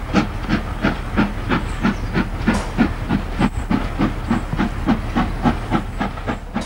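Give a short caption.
Steam locomotive at a station: steam hissing.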